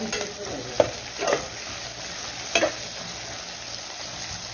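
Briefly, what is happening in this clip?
Sliced onions and green chillies frying in hot oil in an aluminium pot, a steady sizzle, the onions just beginning to soften.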